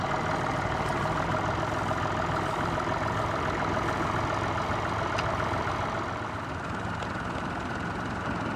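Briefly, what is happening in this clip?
Small vintage farm tractor engines running steadily under load while ploughing.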